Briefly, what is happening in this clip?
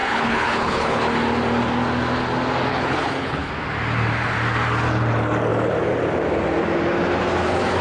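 Camouflaged Mercedes-Benz S-Class Coupe prototype driven hard on a circuit: the engine climbs in pitch and drops sharply several times as it accelerates through the gears, with tyre squeal in the corners.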